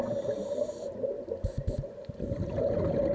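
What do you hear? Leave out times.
Scuba diver breathing through a regulator underwater.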